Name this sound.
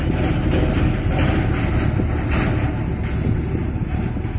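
truck engine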